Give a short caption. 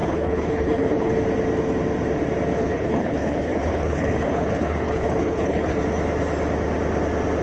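A 4-car HST (InterCity 125) moving slowly past at close range: its Class 43 diesel power cars and Mk3 coaches give a continuous low drone with rail and wheel noise.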